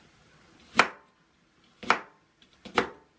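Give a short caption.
Plastic bag rustling.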